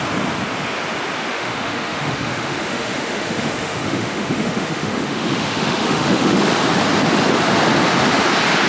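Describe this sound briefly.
Small waves breaking and washing up a sandy beach, with wind on the microphone.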